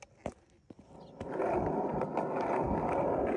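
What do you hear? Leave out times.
A few light knocks.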